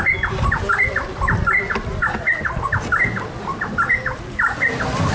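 A bird calling over and over: a short, falling note repeated about three times a second, stopping near the end.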